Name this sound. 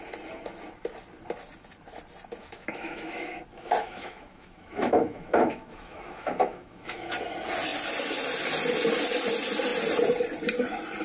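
water tap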